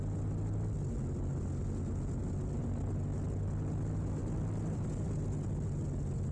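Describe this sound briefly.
Yamaha MT-07's parallel-twin engine through a Yoshimura exhaust, running steadily at cruising speed under light throttle, changing up from fourth to fifth gear along the way. The engine pitch holds mostly level with a few small rises and dips, and there is little wind noise.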